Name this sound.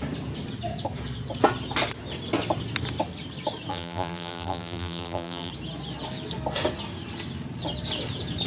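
chicken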